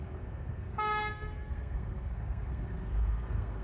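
A single short vehicle horn toot, one steady note lasting about half a second, about a second in, over a steady low outdoor rumble that swells near the end.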